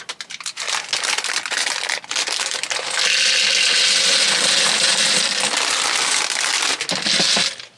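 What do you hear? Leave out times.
Plastic pasta bag crinkling and rustling with many small clicks.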